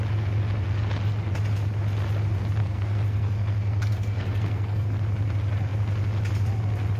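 Diesel-electric locomotive under way on a meter-gauge line, heard from the cab: a steady low engine drone with wind and track noise over it, and a few faint clicks.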